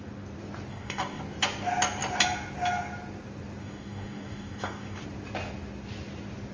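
Several sharp metallic clinks with a brief ring: a metal hand tool knocking against the steel parts of a motor-driven mixer. They cluster about one to three seconds in, with a couple of fainter clicks later, over a steady low hum.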